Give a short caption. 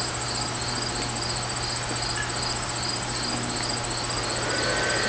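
Insects chirping in a rapid, even rhythm over a low steady hum.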